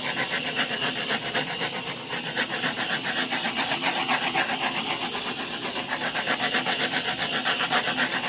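Handheld gas torch burning with a steady hissing flame that flutters rapidly, played over wet acrylic pour paint to pop surface bubbles.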